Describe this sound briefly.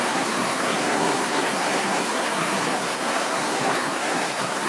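Mountain river rushing over rocky cascades and a small waterfall: a steady, even rush of water.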